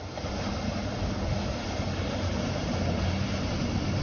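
Flybridge sportfishing boat's inboard engines running hard, a steady low drone under the hiss of spray off the hull.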